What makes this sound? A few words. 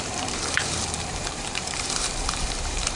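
outdoor ambience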